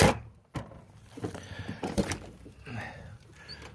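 Metal storage compartment doors on a converted ambulance body being worked by hand: a loud clunk about a quarter second in, then a smaller click, and another sharp knock of a latch a little after two seconds as a compartment is opened.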